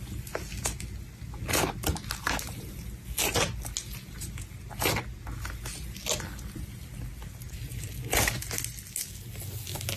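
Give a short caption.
Hands stretching, pulling and poking thick slime, making quiet, irregular crackles and small tearing pops.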